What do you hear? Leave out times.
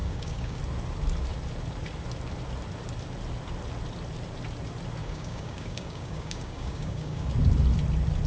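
Steady rain falling, with scattered drips and a low rumble underneath.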